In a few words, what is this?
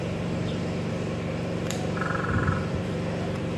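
machinery hum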